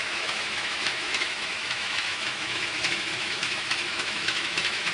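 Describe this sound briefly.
Rivarossi HO scale 0-8-0 model steam locomotive running along the track: the steady whirring, hiss-like running noise of its small motor and wheels.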